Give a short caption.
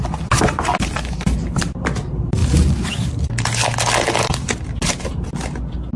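Crinkling, clicking and tearing of screen-protector packaging: a plastic blister pack being handled and a paper-foil cleaning-wipe sachet torn open.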